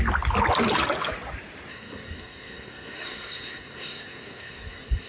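A canoe paddle stroke: water gurgling and dripping off the blade for about the first second and a half, then quiet calm water.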